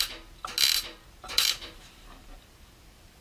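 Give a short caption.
MIG welder laying a string of short tack welds on a steel patch panel, about a dozen brief crackling bursts in three groups.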